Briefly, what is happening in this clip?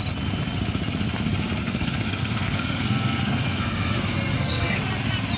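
Motorcycles pulling three-wheeled carts running slowly past on a wet road in rain, a steady low rumble with a hiss over it. A thin high whistling tone wavers up and down through most of it.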